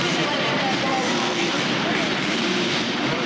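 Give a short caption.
Motocross dirt-bike engines running and revving on the track, their pitch rising and falling, heard through the reverberant arena over a loud public-address voice.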